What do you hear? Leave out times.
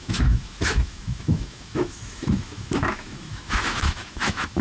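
Handling noise from a phone being moved about.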